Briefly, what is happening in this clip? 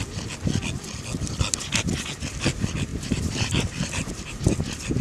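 American Bully dog panting as it walks on a leash, with short breaths repeating over a steady low rumble.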